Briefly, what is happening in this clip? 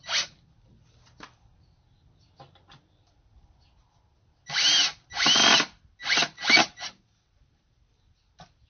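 Cordless drill driving screws into a wooden frame of two-by-fours, run in short bursts that each spin up in pitch. The bursts come in three groups.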